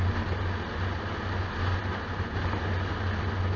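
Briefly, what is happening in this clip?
Steady drone of a road vehicle driving at a constant pace, picked up by a dashcam inside the cab: engine and tyre noise with a strong low hum.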